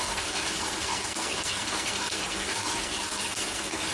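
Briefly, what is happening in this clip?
Steady low hiss of room tone with faint breathing and small scattered clicks, such as a person's hand and mouth noises while signing silently.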